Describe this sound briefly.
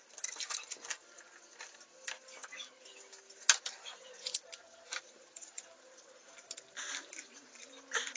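Metal clinks, clicks and rattles of a square-hole drill adapter's steel parts being handled and fitted to an electric drill.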